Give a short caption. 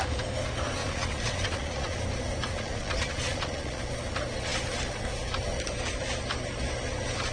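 A home-built wheeled robot's electric motors and gears whirring as it shifts its head and body, with many irregular clicks and rattles over a steady low hum.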